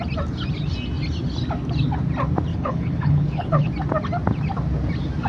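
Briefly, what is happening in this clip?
Grey francolin hen and her small chicks calling faintly: scattered thin chick peeps and soft clucks throughout, with a few short runs of rapid repeated peeping.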